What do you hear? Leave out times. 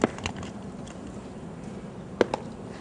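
Steady low background noise with a faint hum, broken by a few scattered sharp clicks.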